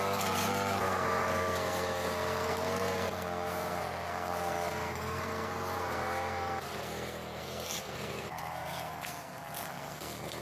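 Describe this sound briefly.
Two-stroke backpack brush cutter engine running at working speed, its pitch wavering up and down with the throttle.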